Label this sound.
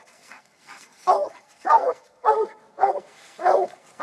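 dog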